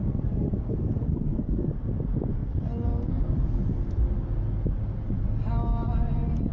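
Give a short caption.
Steady low road and engine rumble inside a moving car's cabin.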